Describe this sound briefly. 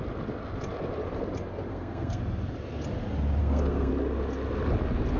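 Wind buffeting the microphone of a camera on a moving two-wheeler, over a steady low road rumble.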